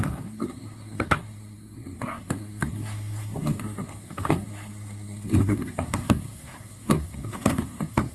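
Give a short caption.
Irregular plastic clicks and knocks of a clear pistol-grip slot car hand controller being handled and bumped against the wooden driver's stand, over a steady low hum that cuts out now and then.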